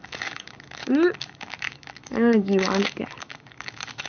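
Thin clear plastic bag crinkling as hands turn and open it, a run of small crackles.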